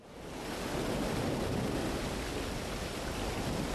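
Rushing, splashing white water, fading in over about the first second and then running as a steady, even rush.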